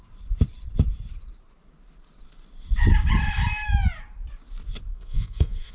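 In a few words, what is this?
rooster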